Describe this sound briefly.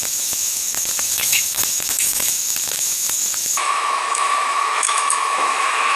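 Clear adhesive tape being handled, torn and pressed around a small bar magnet in its holder.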